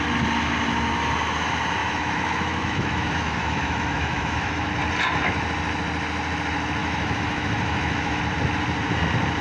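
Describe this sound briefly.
Hyundai wheeled excavator's diesel engine running steadily as it digs and loads soil.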